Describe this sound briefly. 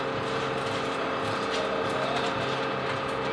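Steady machine hum on an aircraft flight line, with a few light metallic clicks from the weapons load crew working at the wing pylon.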